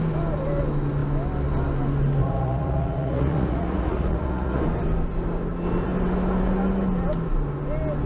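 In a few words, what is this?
car engine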